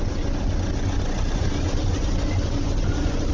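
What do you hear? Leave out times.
Class 33 diesel locomotive engine running steadily while the train stands at the station.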